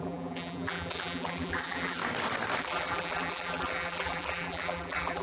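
Spectators clapping and applauding, marking the end of a dog's obedience exercise. It starts about half a second in, swells into dense applause with sharp single claps standing out, and stops just before the end.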